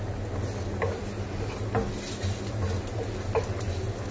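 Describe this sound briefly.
Ginger slices frying in oil in a frying pan, stirred with a wooden spatula that taps and scrapes against the pan: scattered light taps over a steady low hum.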